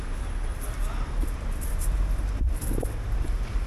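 Wind buffeting the microphone as a low, fluctuating rumble, with a single short knock a little over halfway through.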